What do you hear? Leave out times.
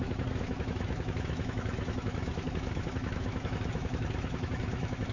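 Outrigger fishing boat's engine running steadily while under way, over the rush and splash of the hull and outrigger through the waves.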